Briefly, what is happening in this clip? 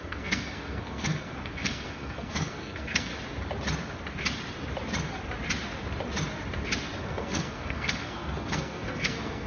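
Cross-compound mill steam engine speeding up.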